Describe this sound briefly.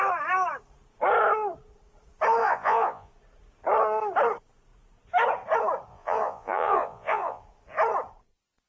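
A dog barking over and over, mostly in quick pairs and threes.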